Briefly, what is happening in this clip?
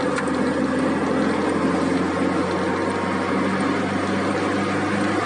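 Tofaş Doğan SLX's four-cylinder petrol engine running steadily while the car cruises in a high gear, heard inside the cabin with road noise; the engine is not straining.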